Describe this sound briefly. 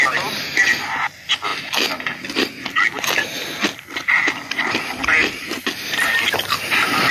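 Spirit box sweeping through radio stations.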